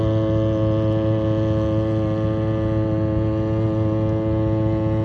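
Boat motor running at a steady speed: an even, unchanging hum with a strong low pitch and a stack of higher tones above it.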